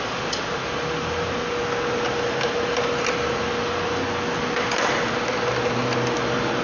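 Steady workshop hum with a thin steady tone, broken by scattered sharp metallic clicks of hand tools working a bolt on the engine.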